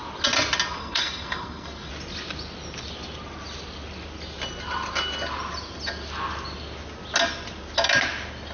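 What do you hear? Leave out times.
Sharp metallic clinks and small clicks of steel brake pad plates being fitted into a front disc brake caliper bracket, in two clusters.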